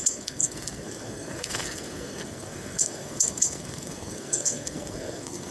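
Small songbirds giving short, very high call notes in quick clusters of two to four, with a single longer, rougher note about one and a half seconds in.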